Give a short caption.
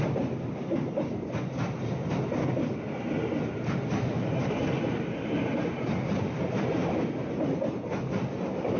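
Electric commuter train passing at close range over a bridge.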